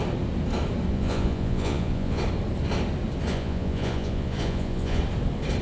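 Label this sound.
dripping water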